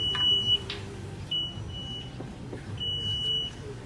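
Toyota Alphard power tailgate's warning buzzer sounding three high, steady beeps, each just under a second long, while the tailgate closes under power, with a low motor hum underneath.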